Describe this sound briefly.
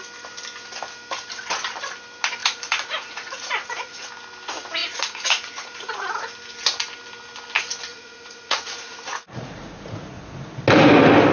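Scattered light clicks and knocks of hands and tools working on the plastic air cleaner housing of a small single-cylinder OHV engine.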